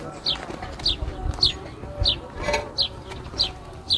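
A small bird chirping: one short, high note falling in pitch, repeated evenly about twice a second.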